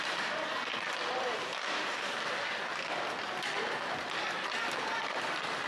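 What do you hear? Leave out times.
Ice hockey play on a rink: skate blades scraping the ice, with a scattering of sharp clacks from sticks and puck and indistinct shouts from players.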